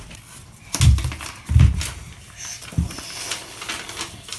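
Three dull thumps with light rustling of paper and cardboard as toy packaging and its instruction card are handled.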